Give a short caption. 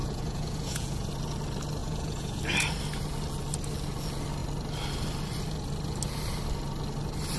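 Steady low hum of an idling engine, with a few faint short swishes and clicks over it.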